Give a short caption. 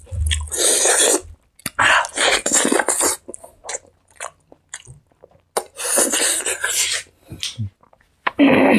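Close-miked chewing of a handful of rice and gravy, with wet lip smacks and mouth clicks coming in irregular bursts and short pauses between mouthfuls.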